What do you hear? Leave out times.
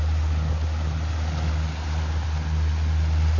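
Motorboat engine running at a steady low drone, with wind on the microphone.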